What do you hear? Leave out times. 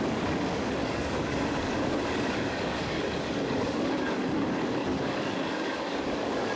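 Freight train passing close by at speed.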